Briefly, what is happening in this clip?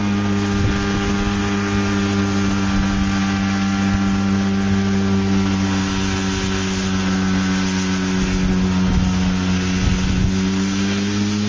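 AW 95 single-seat ultralight helicopter running while it hovers just above the ground, its engine and rotor making a loud, steady drone.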